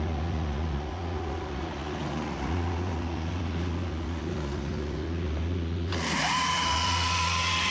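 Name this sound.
chainsaw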